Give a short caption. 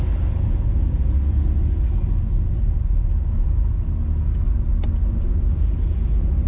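A Lotus sports car's engine running at low revs as the car creeps along at about 10 mph, heard from inside the cabin as a steady low rumble.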